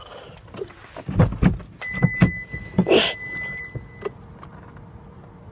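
Getting out of a parked car: a few knocks and thumps from the door and seat about a second in, then a steady high warning tone from the car for about two seconds, with a rustle partway through, ending with a click.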